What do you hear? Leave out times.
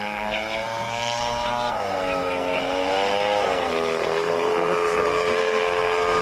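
Gasoline engine of a radio-controlled model airplane in flight, running at high revs with its propeller buzz.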